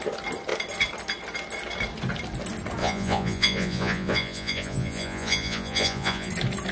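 Two dogs eating scrambled egg from dishes on the floor: quick licking and chewing, with many small clinks of the dishes as they are nosed and licked.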